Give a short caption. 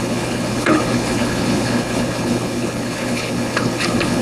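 Light clicks and taps of a pigeon's feet and beak on a wooden tabletop.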